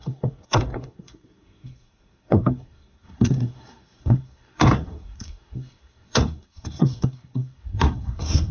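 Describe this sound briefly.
Cleaver and knife chopping and cutting raw lamb legs on a wooden cutting board.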